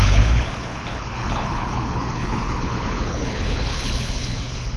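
Steady road and traffic noise. A nearby engine's low hum drops away about half a second in and comes back near the end.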